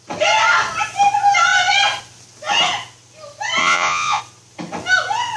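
Women crying out and shrieking during a physical fight, in about four high, wavering outbursts, over a low steady hum.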